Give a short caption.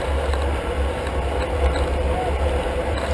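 Steady wind rumble on a bike-mounted camera's microphone while riding at race speed in a tight bunch of road bikes, with tyre and road noise underneath.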